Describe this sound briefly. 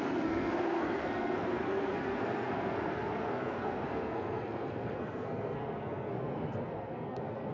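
MR-63 rubber-tyred metro train running, a loud steady rumble of tyres and motors with a low hum.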